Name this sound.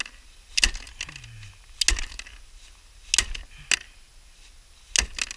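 knocks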